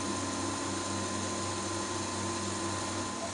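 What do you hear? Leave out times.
A power tool runs steadily with a hum and a rubbing hiss while the cork on a clarinet joint's tenon is fitted to size.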